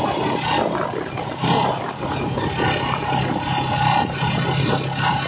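Engine of a moving vehicle running steadily at cruising speed, with a constant low hum that firms up about one and a half seconds in. Wind and road noise rush over it.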